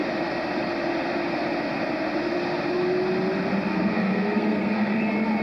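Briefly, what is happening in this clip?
de Havilland Vampire's jet engine running with a steady, loud rushing noise.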